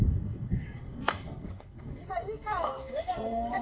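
Baseball bat striking a pitched ball: a single sharp crack about a second in, followed by players' shouts.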